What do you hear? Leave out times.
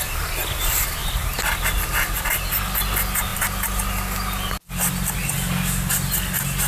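Pointed gourds being peeled on a boti, a curved blade fixed upright on a wooden base.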